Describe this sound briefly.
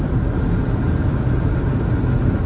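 Steady low rumble of a car driving, engine and tyre noise heard from inside the cabin on a snow-covered road.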